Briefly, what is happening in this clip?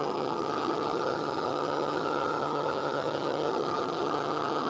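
Long-wand propane torch burning steadily with an even rushing roar while it scorches a carved wooden pumpkin to seal the wood and burn off loose fibres.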